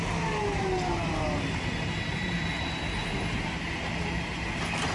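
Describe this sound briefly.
Bombardier Eurotram braking into a stop.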